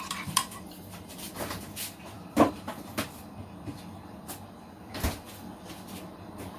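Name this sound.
spoon stirring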